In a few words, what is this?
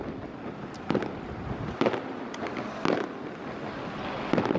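fireworks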